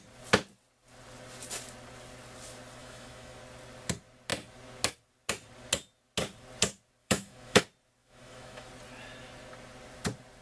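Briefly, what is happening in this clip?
Claw hammer driving nails into wooden framing: sharp strikes come in several runs of quick blows, with pauses between them. A steady hum sits underneath.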